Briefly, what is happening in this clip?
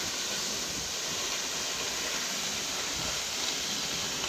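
Waterfall pouring into a rocky pool: a steady rushing of falling water.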